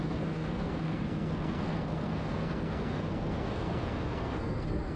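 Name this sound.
jet ski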